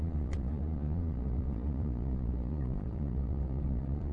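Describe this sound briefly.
Steady cabin noise of an Airbus A320-family airliner descending on approach: jet engines and rushing airflow heard from inside the cabin, with a faint steady hum underneath.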